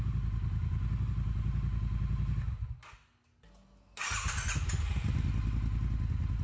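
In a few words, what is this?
motorcycle exhaust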